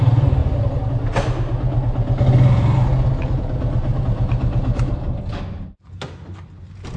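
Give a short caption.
Motorcycle engine running steadily while the bike is ridden.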